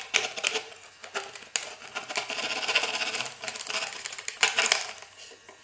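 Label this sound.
hand file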